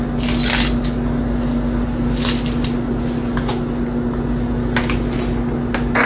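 Green onions being snapped and torn by hand and dropped into a bowl: a few short, soft crackles and rustles over a steady low hum, with a sharper click near the end.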